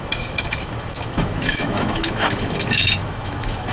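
A handful of light metallic clinks and taps, irregularly spaced, some with a brief high ring, the loudest about three seconds in: small metal parts being handled.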